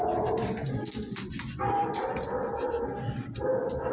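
Dogs in an animal shelter's kennels, with short whines and barks, mixed with scattered sharp clicks and taps.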